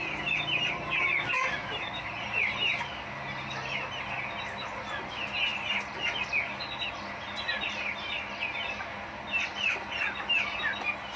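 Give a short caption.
A pen crowded with young village chickens clucking and peeping, many short calls overlapping.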